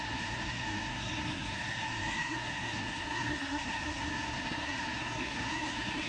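GEPRC CineLog35 cinewhoop FPV drone's motors and ducted propellers whining steadily in flight. The pitch wavers with throttle and dips briefly near the end.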